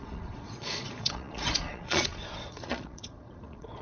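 A few light clicks and knocks, the sharpest about two seconds in.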